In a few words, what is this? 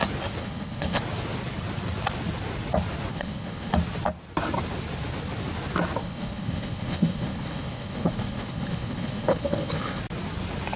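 knife chopping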